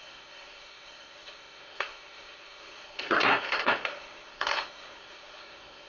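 Hard plastic parts being handled: one click about one and a half seconds in, a burst of clattering knocks a little after the middle (the loudest), and a shorter clatter soon after, over a faint steady hum.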